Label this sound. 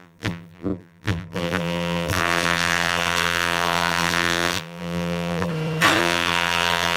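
planer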